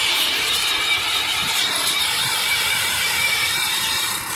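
Hand-held hose-fed gas torch burning with a steady, loud rush of flame, heating the inside of a rigid ABS pipe end to soften it. The flame starts abruptly and dips briefly near the end.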